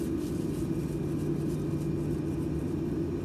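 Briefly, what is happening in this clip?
Jet airliner cabin noise from a seat over the wing: a steady low rumble as the plane lines up on the runway.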